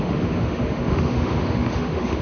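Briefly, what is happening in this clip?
Domestic tabby cat purring steadily and close up while dozing with its eyes closed, a contented resting purr.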